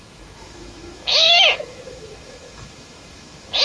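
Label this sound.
coucal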